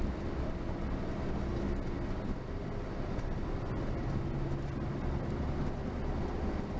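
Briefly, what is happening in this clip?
Scania K380 coach driving, heard from inside the cabin: a steady engine drone with road noise.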